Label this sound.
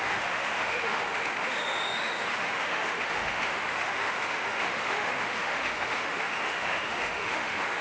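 audience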